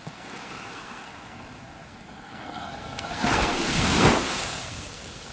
La Faute-sur-Mer, France - The sea during high tide
Recording of the sea during high tide. As the beach is wide, the waves are big and strong.
May 2018